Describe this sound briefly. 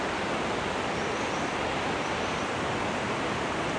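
Steady rush of river water pouring from a flood-discharge tunnel outlet and running over rapids.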